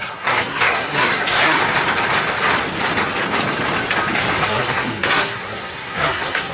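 Tank steam locomotive hauling a train of coaches past at close range: a steady mixed noise of the engine working and steam escaping, with wheels clattering over the rails and pointwork.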